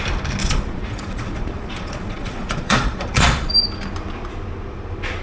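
Key scraping and turning in a small shoe locker's lock, then a sharp click about two and a half seconds in and a second click with a brief metallic ring as the latch releases and the locker door swings open.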